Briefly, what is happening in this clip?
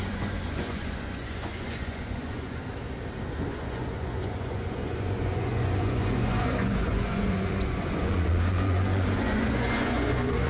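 Road traffic.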